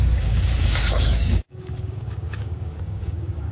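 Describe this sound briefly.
Soil crumbling, and roots and dry vines tearing, as hands dig a sweet potato out of the ground: crackles over a steady low rumble.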